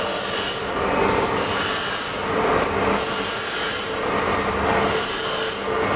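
QC-150 washcloth-making machine running steadily: a continuous mechanical clatter over a faint hum, swelling and easing about once a second.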